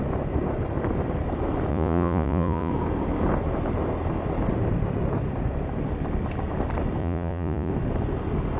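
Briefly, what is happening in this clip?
Wind buffeting the microphone over a motor scooter's engine running steadily while riding along at speed.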